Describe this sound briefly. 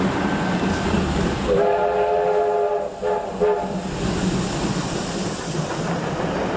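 A steam-hauled heritage train running on the rails.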